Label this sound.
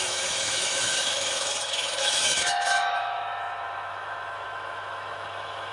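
circular saw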